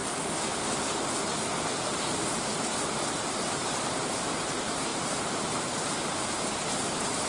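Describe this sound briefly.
Steady rain falling, an even hiss with a faint patter of drops.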